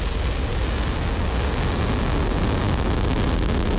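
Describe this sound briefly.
Angara-A5 heavy rocket's first-stage engines (five kerosene-oxygen RD-191s) firing at lift-off: a continuous, loud rush of exhaust noise. Its tone jumps abruptly several times between a deep, bass-heavy rumble and a brighter, hissier sound.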